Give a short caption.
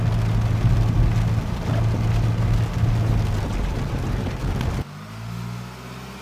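Mercedes-Benz GLE SUV driving along a rain-wet road: a steady engine and tyre hum.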